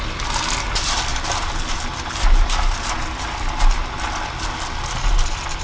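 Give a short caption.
Seasoned bracken stems being handled with a plastic-gloved hand in a frying pan and a stainless steel bowl: irregular soft knocks, clicks and rustling.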